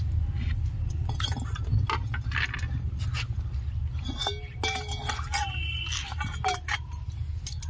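Scattered light clinks and taps of a plate, steel bowls and glass bangles while freshly ground spice paste is scraped off a stone grinding slab. A few short ringing clinks come a little past the middle, over a steady low rumble.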